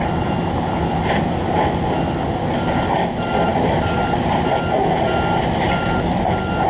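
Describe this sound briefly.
A reversing alarm on site machinery beeping in an even rhythm over a steady heavy-machinery rumble.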